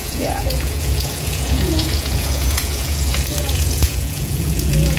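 Food frying in hot oil in a pan: a steady sizzle with scattered pops and crackles of spattering oil.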